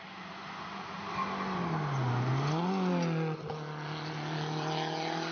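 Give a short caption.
Competition car engines at full throttle up a hillclimb, revving up through the gears with repeated rising pitch and sharp drops at each shift. Several cars go by in turn, with brief lulls between passes.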